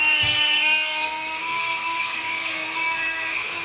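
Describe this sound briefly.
Handheld rotary tool with a small sanding drum whining as it sands a brass piece, its pitch wavering as the pressure changes.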